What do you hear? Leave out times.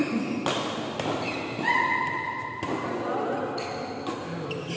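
Badminton rally in an echoing hall.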